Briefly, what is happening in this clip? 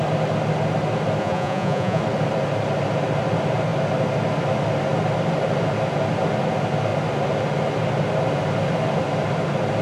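Big tractor diesel engines running steadily.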